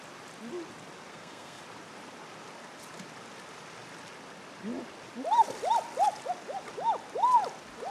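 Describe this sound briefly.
Steady rush of a shallow forest stream. Over it come short, clear pitched calls that rise and fall.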